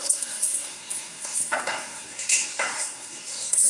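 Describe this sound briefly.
Pomeranian puppy tugging and shaking a rope toy on a hard floor: scattered light clicks and clinks from the scuffle.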